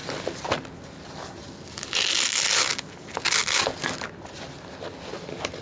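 YKK zipper being unzipped in two pulls: a longer rasping run about one and a half seconds in and a shorter one a second later, with faint fabric handling around them.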